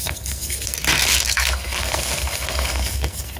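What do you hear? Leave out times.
Blocks of gym chalk being crushed and crumbled between the fingers: a continuous run of irregular, crunchy crackles and sharp snaps as chunks break apart into powder.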